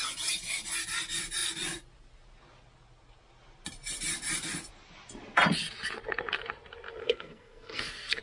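Sashimi knife blade stroked back and forth on a thin whetstone in its final sharpening: a quick, even rasping at about four or five strokes a second. It stops, a shorter burst of strokes follows near the middle, then scattered scrapes and clicks.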